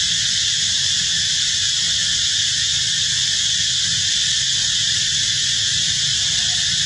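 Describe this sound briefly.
A dense, unbroken, high-pitched chorus of insects, steady in level throughout.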